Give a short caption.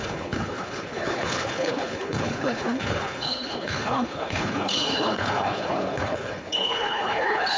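Basketball game sound in a gym: the ball bouncing on the hardwood, sneakers squeaking during play, and crowd voices echoing around the hall.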